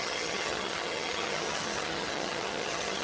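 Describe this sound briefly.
CNC lathe turning a spinning metal workpiece: a steady rushing machine hiss with faint whining tones from the spindle and cut that shift in pitch now and then.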